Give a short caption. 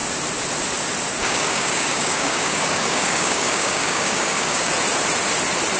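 Heavy rain pouring down onto a road, trees and tin sheeting, a steady dense hiss.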